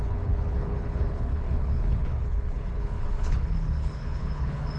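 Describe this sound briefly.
Steady low rumble of a car driving in city traffic, with a city bus close alongside. Late on comes a short hiss of air, the bus's air brakes.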